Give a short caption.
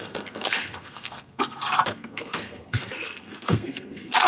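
A cardboard box being worked open by hand: irregular clicks and knocks on the cardboard, with a few short tearing and scraping rustles of cardboard and packaging.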